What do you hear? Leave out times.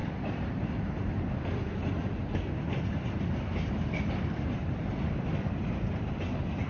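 Freight cars of a Norfolk Southern mixed manifest train rolling slowly past: a steady rumble of steel wheels on rail with clickety-clack over the joints.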